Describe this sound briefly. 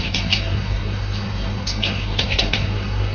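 Computer keyboard typing.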